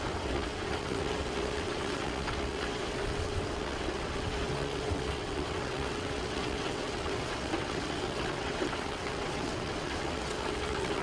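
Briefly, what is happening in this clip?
Recycled-aggregate plant machinery running steadily, including a stacker conveyor's geared electric drive, with fine sand and stone pouring off the belt head. A steady mid-pitched hum over a constant rumble and hiss, with no breaks or distinct knocks.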